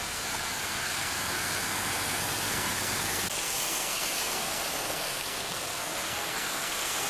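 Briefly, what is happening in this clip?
Steady rain falling, and the rushing splash of vehicles driving through flood water over the road.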